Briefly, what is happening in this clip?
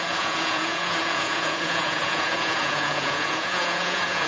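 Moulinex smoothie blender running steadily at full speed, puréeing chunks of tomato and pepper into a smooth liquid.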